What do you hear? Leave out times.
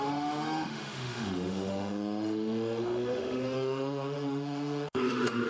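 Citroen C2 rally car's four-cylinder engine driven hard, its pitch climbing as it revs out and dropping back again and again through gear changes and lifts.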